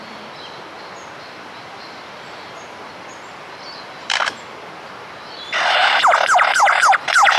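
Lyrebird calling at close range. After a short sharp rasp about four seconds in, it launches into a loud, fast run of downward-sweeping whistled notes, about six a second.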